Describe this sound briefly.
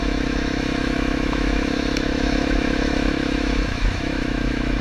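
2009 Yamaha XT250's single-cylinder four-stroke engine running while under way on a dirt road, with wind noise.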